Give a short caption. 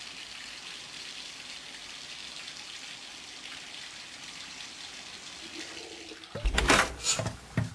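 Steady hiss of running water.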